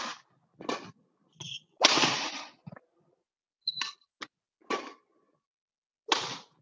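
Badminton rally: rackets striking a shuttlecock back and forth, a sharp hit about every second, echoing in the sports hall, with a couple of short high squeaks in between.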